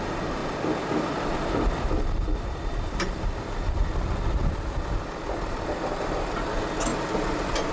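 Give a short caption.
Tatra 8x8 trial truck's diesel engine working hard under load as the truck climbs a steep dirt slope.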